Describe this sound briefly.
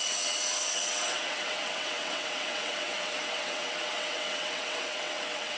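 A power tool working wood.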